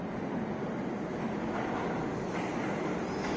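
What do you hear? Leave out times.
NYC Subway R62A train arriving at an underground station platform: a steady loud rumble of wheels on rail.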